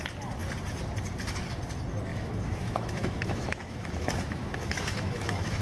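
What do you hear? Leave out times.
Scattered sharp clicks and slaps of drill rifles with steel bayonets being handled, spun and caught by a drill team. They sound over a steady low rumble and background voices.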